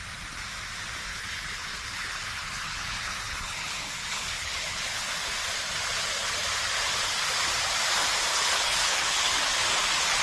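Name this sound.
fountain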